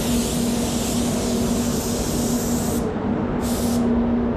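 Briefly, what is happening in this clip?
Satajet 100B spray gun spraying high-build primer: a steady hiss of compressed air from the gun over a constant low hum.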